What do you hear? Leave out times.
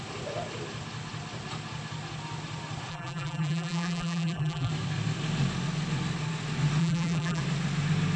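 Six-wheel dump truck diesel engines running.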